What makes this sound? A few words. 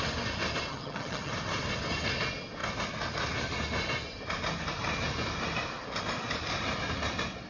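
freight train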